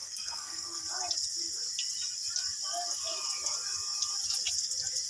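Batter-coated eggplant deep-frying in oil in a wok: a steady sizzle with scattered small pops.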